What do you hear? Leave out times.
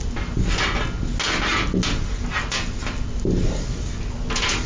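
Dry-erase marker writing on a whiteboard: a string of short scratchy strokes, some with a faint squeak, as a time is written out in digits.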